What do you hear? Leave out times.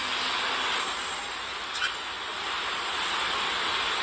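Steady, even hiss picked up by a police body camera's microphone.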